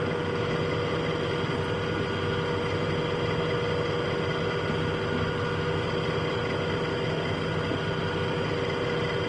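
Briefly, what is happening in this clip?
Bridgeport milling machine's spindle driving a Dorian right-angle attachment, running steadily with a whine of several even tones from its bevel gears while a twist drill bores a side hole.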